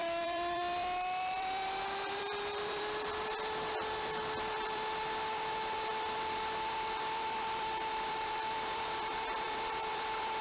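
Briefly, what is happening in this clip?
Electric RC helicopter's motor and gear drive whining as the rotor spools up.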